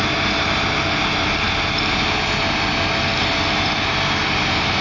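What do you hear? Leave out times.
A heavy engine running steadily at one unchanging speed, with a steady whine over it.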